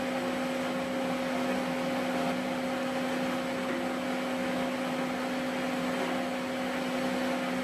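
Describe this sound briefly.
Gardner Denver air compressor running, a loud steady hum over a hiss.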